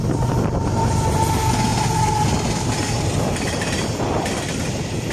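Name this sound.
freight train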